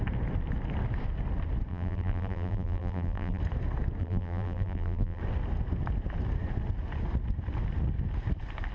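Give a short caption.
Wind rumbling on the microphone of a bicycle-mounted camera while riding a gravel trail, with rolling tyre noise and many small knocks and rattles from the bumps.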